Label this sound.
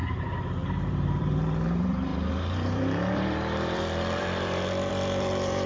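pickup truck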